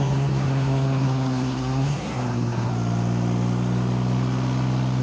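Modified Swaraj 855 tractor's three-cylinder diesel engine running hard and steadily, blowing black smoke under load. Its pitch dips briefly about two seconds in, then it picks up again.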